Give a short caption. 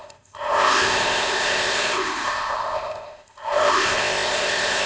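Electric outboard motor run from stopped to full throttle with no load.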